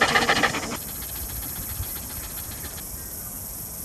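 A dog panting rapidly at close range, worn out in the heat. About a second in the panting cuts away to a faint, steady high hiss.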